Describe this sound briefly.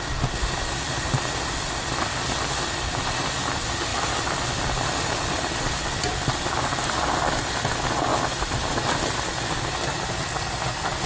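Instant ramen boiling hard in a stainless saucepan on a gas burner: a steady bubbling hiss, with a metal spoon stirring the noodles and now and then clicking against the pot.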